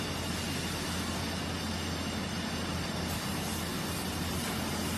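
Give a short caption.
Steady din of a factory floor: machinery noise with a low hum underneath, unchanging throughout.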